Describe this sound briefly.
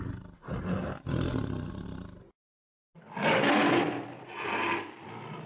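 White tigers snarling and roaring at each other in a fight.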